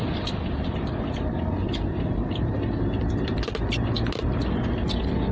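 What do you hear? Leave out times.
Steady low drone of a car driving on a highway, heard from inside the cabin: engine and tyre noise.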